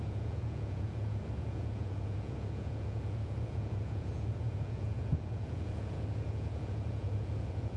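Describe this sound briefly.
Diesel transit bus, its Cummins ISL9 engine running steadily as the bus drives.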